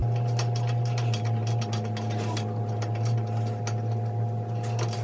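Light, irregular metallic clicks and taps from a wrench and screwdriver working the nut and screw of a bicycle's coaster-brake arm clamp, over a steady low hum.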